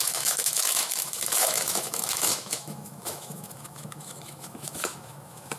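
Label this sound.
pack wrapper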